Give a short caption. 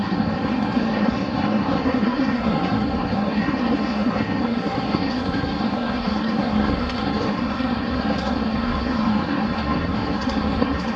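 Hino Blue Ribbon RC monocoque bus's diesel engine running at a steady, unchanging pitch.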